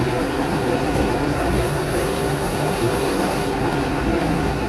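Ryobi benchtop belt and disc sander running with a steady motor hum and belt noise, while a 6 mm MDF template is sanded against the belt.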